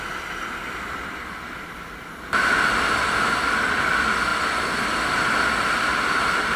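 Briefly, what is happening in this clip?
Steady wind rush and road noise from a riding motorcycle, with no clear engine note.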